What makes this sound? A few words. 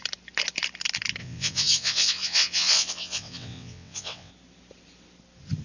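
foil wrapper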